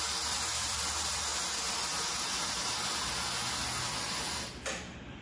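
A steady hiss that cuts off with a click about four and a half seconds in.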